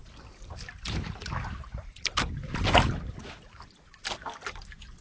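Water slapping and splashing against a small outrigger boat's hull, with an uneven low rumble and scattered sharp knocks, loudest about three seconds in.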